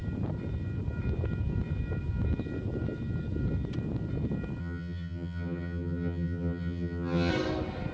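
CP freight train's diesel locomotives rumbling as they approach, with a railroad crossing bell ringing steadily. About seven seconds in, the locomotive sounds one short horn blast.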